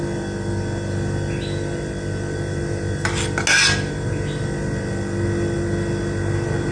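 Metal spoon scooping sauce from a stainless steel saucepan, with one short sharp clink of spoon on the pan a little under three and a half seconds in and soft scraping otherwise, over a faint steady hum.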